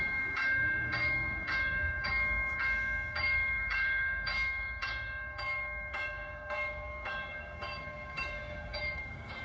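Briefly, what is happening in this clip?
LA Metro light-rail train's bell ringing in a quick, even run of dings as the train moves through the intersection.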